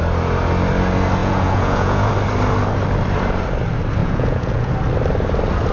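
Honda SH125i scooter's single-cylinder four-stroke engine running steadily while riding, with road and wind noise over it.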